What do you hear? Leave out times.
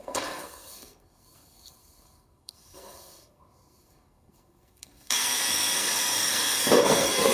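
Cordless drill spinning up and boring through thin metal gable trim to pre-drill screw holes: two runs of a steady motor whine, each starting suddenly.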